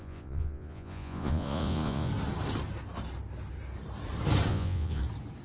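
Curtains being drawn open by hand: a click, then two swishing pulls of fabric sliding along the rail, the second about four seconds in.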